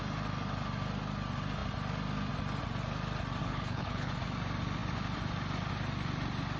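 Walk-behind snowblower's small gas engine running steadily under load as it clears snow.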